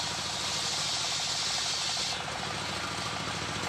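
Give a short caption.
Single-cylinder stationary diesel engine running steadily with a knocking beat, driving a homemade circular saw.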